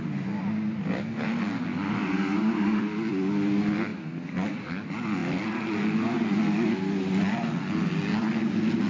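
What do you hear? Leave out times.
Several motocross bikes racing on the circuit, their engines revving up and down and overlapping, the pitch rising and falling continually as riders accelerate, shift and pass.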